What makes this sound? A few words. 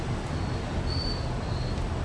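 outdoor ambience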